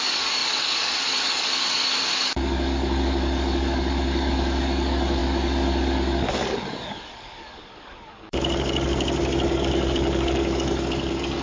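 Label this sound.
electric drill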